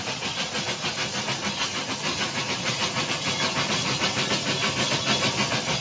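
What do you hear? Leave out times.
Rail King toy train set running on its track.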